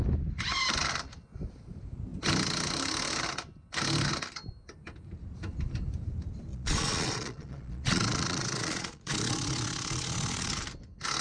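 DeWalt cordless impact wrench running bolts in at the lower mount of a rear strut, in about seven rattling bursts of a half-second to a second and a half, with short pauses between them.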